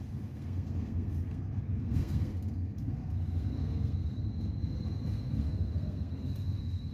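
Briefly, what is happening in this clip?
Belkommunmash BKM 802E tram's electric traction drive whining as it pulls away from a stop.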